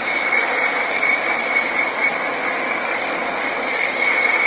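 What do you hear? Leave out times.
Small butane torch flame burning with a steady hiss, the torch kept moving over acrylic edges to flame-polish them.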